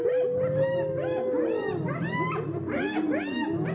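A group of hyenas calling over one another: many short rising-and-falling squeals and yelps. One long held call fades out in pitch about a second in.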